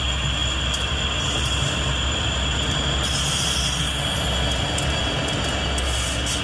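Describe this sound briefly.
HO-scale model train running on its track, a steady mechanical running noise with a low hum underneath and a thin high whine throughout.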